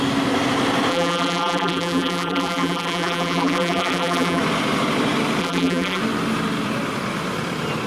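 Steady background hum of engine noise with a few faint steady tones and no distinct event.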